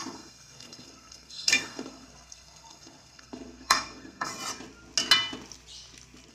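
Spatula stirring shrimp and potatoes in a wok of thick chili sauce: a handful of separate scrapes and knocks against the pan, over a faint sizzle of the simmering sauce.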